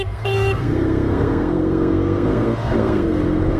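Two short motorcycle horn beeps, the end of a three-beep race start signal, then a Bajaj Pulsar N160's single-cylinder engine revs up under hard acceleration from a standing start, its pitch rising and dipping at a gear change about two and a half seconds in.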